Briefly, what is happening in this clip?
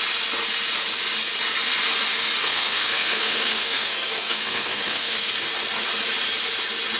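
Hand-held plasma cutter cutting 14-gauge sheet metal: a steady, loud hiss of the arc and air jet, with a steady tone underneath.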